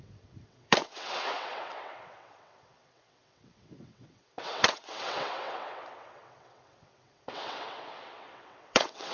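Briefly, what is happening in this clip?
Walther P1 9mm semi-automatic pistol fired in slow aimed fire.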